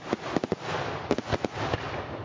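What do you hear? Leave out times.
Aerial fireworks display firing a dense barrage.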